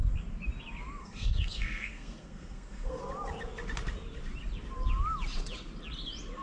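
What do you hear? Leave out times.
Birds calling at a bird table, with assorted high chirps.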